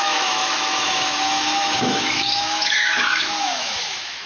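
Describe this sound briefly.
Handheld power drill boring a hole through a wooden workpiece, its motor running at a steady whine.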